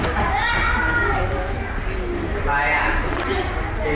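People's voices in a large hall: two short spoken or called phrases, one about half a second in and another about three seconds in, with a few faint sharp taps.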